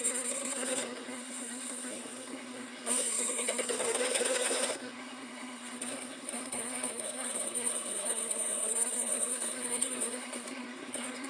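South Bend 9-inch lathe running with an aluminium pulley turning in it, a steady hum under a strange noise that the machinist cannot trace, since nothing is hitting. A louder rough rasping comes from about 3 to 5 seconds in, then a thin high whine from about 6 to 10 seconds.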